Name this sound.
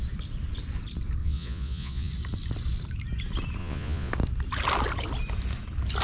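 water splash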